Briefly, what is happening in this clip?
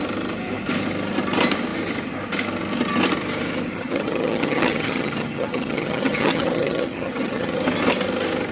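Single-punch tablet press running, pressing heart-shaped candy tablets.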